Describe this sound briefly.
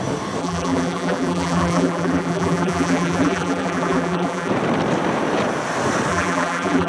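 Siemens Combino tram running along its rails: a steady rumble of wheels on track with a low hum from the drive.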